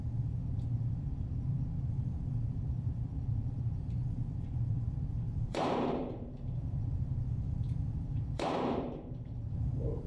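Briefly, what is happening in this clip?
Seven shots from .22 Walther GSP target pistols, heard from near the target, each with an echoing tail.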